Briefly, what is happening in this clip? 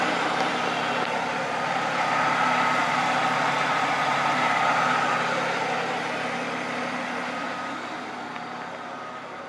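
Jaguar X300's 4.0-litre straight-six idling steadily while running only on petrol vapour drawn from a can into the throttle body, with the fuel pump disconnected.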